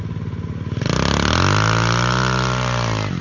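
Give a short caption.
SSR 125cc pit bike's single-cylinder four-stroke engine idling.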